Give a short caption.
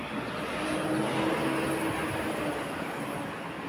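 A motor vehicle passing on the street.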